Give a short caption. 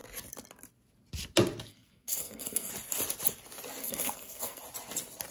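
Cardboard box being opened and hands rummaging through foam packing peanuts: irregular rustling, crinkling and scraping.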